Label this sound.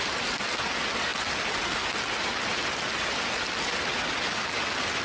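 rain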